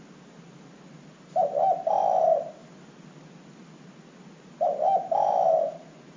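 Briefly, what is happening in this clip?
Spotted dove cooing.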